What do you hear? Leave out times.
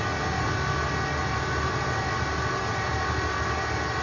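Vögele Super 1800-3i asphalt paver running with its spreading augers turning: a steady machine drone with a few steady high tones through it.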